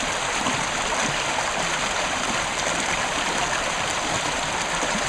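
Small woodland stream running: a steady rush of flowing water.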